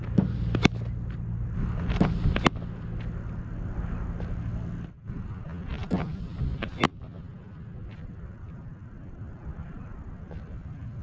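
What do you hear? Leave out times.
Cricket net practice against a bowling machine.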